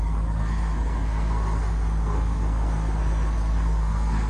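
Sailboat's engine running steadily while under way (motor sailing), a constant low drone mixed with wind and water rush.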